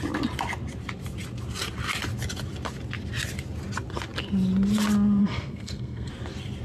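Photocards and album packaging being handled and shuffled: scattered light clicks, taps and rustles. A brief closed-mouth hum from a person about four and a half seconds in.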